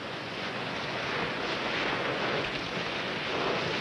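Steady hiss with a few faint, brief rustles.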